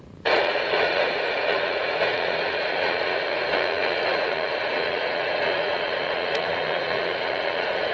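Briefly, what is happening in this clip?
Static hiss from a NOAA Weather Radio receiver's speaker, a steady hiss because its weather station has gone off the air, which the uploader believes came from a lightning strike to the transmitter.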